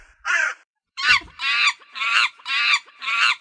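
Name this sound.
crow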